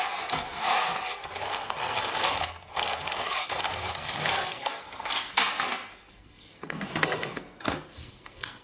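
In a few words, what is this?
toy train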